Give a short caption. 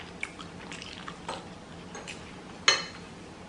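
Metal fork clinking against a ceramic bowl while scooping food: three sharp clinks.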